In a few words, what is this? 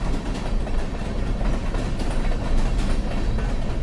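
freight train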